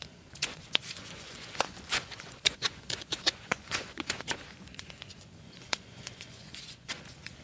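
Knife blade whittling a wooden stick: an irregular run of short, sharp scrapes and clicks as shavings come off the wood.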